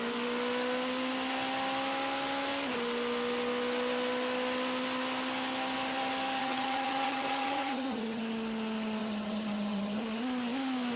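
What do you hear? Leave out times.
In-car sound of the Toyota TS040 Hybrid LMP1 racing prototype's V8 engine at racing speed, with wind noise.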